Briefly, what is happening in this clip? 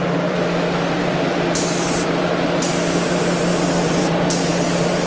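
Gravity-feed paint spray gun hissing in short passes as the trigger is pulled and released, about a dozen times in two spells, over a steady motor hum.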